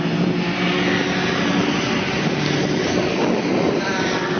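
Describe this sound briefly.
Racing pickup trucks' engines running hard as the trucks pass and corner.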